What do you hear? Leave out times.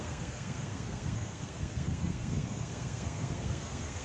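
Small waves breaking and washing up a sandy beach, a steady surf hiss, with wind rumbling unevenly on the microphone.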